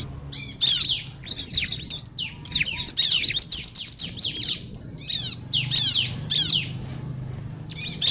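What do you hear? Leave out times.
Bar-winged prinia (ciblek) singing vigorously: long runs of fast, high chirps and trills with repeated sharp notes, broken by a few brief pauses.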